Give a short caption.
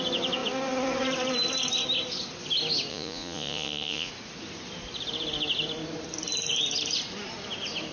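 Honeybees buzzing at the hive: a steady swarm hum, with closer buzzes rising and fading again and again as bees pass near.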